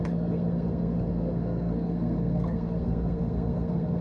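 Steady low mechanical hum of a small motor, with a couple of faint clicks.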